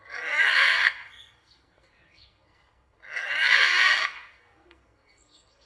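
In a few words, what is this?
macaw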